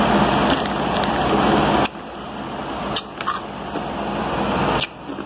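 A person drinking from a bottle: sips and swallows with small wet mouth clicks. Underneath is a steady hum and hiss that cuts out sharply about one and a half seconds in, then swells back and cuts out again near the end.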